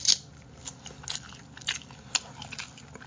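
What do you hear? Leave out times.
Close-up mouth sounds of a person eating a stick of fish sausage.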